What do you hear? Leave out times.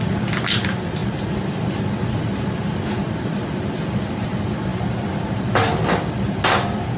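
Aerosol spray-paint can spraying in short hissing bursts, with a few sharp clicks in between.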